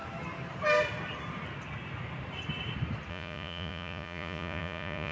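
Street traffic running steadily, with one short, loud vehicle horn toot about a second in and a couple of faint distant toots later.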